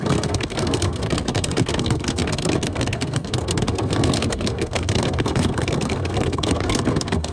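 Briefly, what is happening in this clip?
Heard from inside a moving car: a dense, steady patter of hail and rain striking the car, over the tyres running on a hail-covered road.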